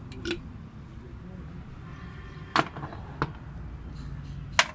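Small metal diesel injection pump parts clinking and tapping against each other and the bench as they are handled, five short sharp clinks with the loudest near the end.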